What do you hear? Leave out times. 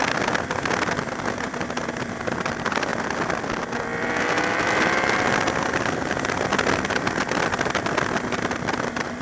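Honda VFR V4 motorcycle engine pulling through a run of bends.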